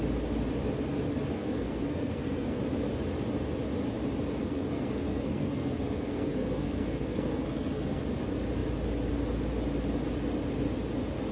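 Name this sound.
engine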